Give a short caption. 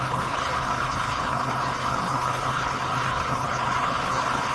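Steady engine-like drone of the hydroblaster's high-pressure pump unit running while its water jet blasts, with a constant low hum under it.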